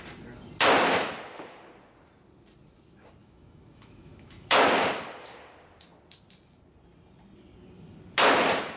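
Three single pistol shots fired slowly, about three and a half to four seconds apart, each with a short ringing tail.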